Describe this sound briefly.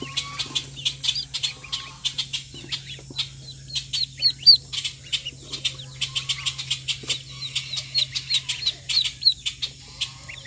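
Day-old Welsh Harlequin ducklings peeping continuously, a dense chatter of many short, high peeps, some sweeping upward, over a steady low hum.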